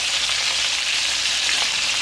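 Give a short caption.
Seasoned chicken pieces frying in hot oil in a skillet, a steady sizzle.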